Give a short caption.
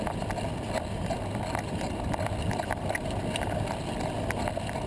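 Steady road noise of riding fast over a gravel dirt road: tyre rumble and rattle, with wind buffeting the microphone.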